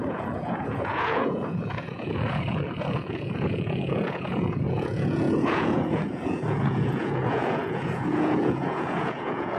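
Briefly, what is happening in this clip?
Vehicle travelling along a road: steady engine drone mixed with wind rushing over the microphone.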